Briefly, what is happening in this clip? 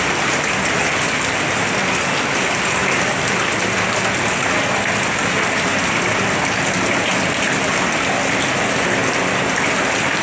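Heavy rain falling steadily on corrugated roofs, an even hiss of rain with scattered drop ticks.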